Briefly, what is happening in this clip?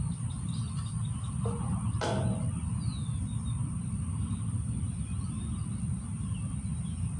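Outdoor ambience of birds calling and chirping.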